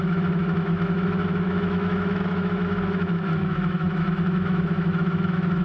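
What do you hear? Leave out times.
DMZ AIMQ II drone's electric motors and propellers in flight, a steady pitched hum.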